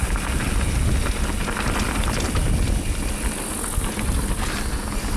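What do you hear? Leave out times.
Wind buffeting the microphone during a fast downhill ride, over a steady crunch and rattle of the surface passing underneath.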